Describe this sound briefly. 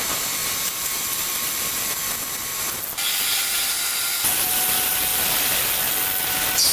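Homemade lathe turning a large twist drill bit that bores into a clamped steel block: a steady grinding hiss with a high-pitched squeal that rises and falls. The bit is cutting steel dry, hot enough to smoke.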